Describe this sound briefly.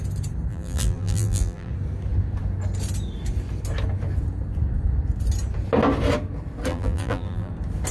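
Irregular metallic clinks, taps and rattles of tools and small parts being handled while wiring a replacement fan motor into an air conditioner condenser's contactor. The clinks come in clusters.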